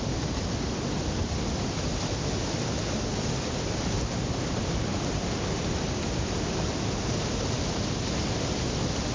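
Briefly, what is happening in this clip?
Steady, unbroken rush of a waterfall's falling water.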